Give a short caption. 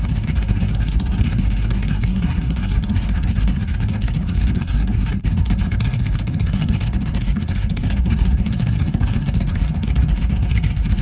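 Chevrolet S10's 5.3 L LS V8 with a BTR stage 2 truck cam, heard at the exhaust tip.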